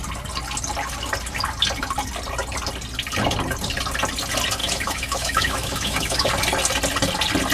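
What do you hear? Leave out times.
Water dripping and trickling out of the loosened housing of a whole-house well-water filter into a plastic bucket as the system's pressure bleeds off.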